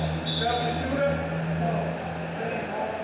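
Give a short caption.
Basketball gym sounds: a couple of sharp thuds from a bouncing basketball, short high sneaker squeaks on the court floor, and scattered voices over a steady low hum.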